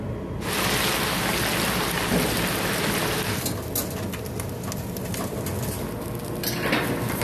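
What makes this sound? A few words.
frying oil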